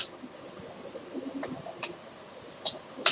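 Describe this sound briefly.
Sharp clicks from computer mouse buttons and keys as the user works in 3D modelling software: about eight irregular clicks, a few coming in quick pairs.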